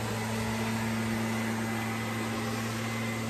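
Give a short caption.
Backpack leaf blower running, a steady engine drone with rushing air.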